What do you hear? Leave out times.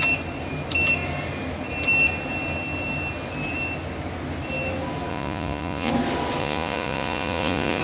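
Hitachi cash-deposit ATM running its internal mechanism: a steady low mechanical hum under a high-pitched whine that keeps breaking off and starting again, with occasional clusters of clicks.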